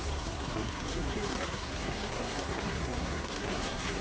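Steady noise on a small boat on the water: a low rumble under an even hiss, with faint scattered crackles.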